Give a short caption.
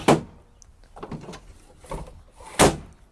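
A Ford Super Duty's fold-out tailgate step being folded up and pushed back into the tailgate: several metal clanks.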